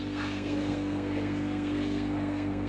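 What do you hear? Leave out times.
LG mini-split air conditioner outdoor unit running with its compressor on.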